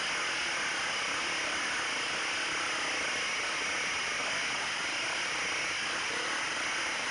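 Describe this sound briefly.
Off-road motorcycle riding along a dirt trail, picked up by a camera carried on the ride.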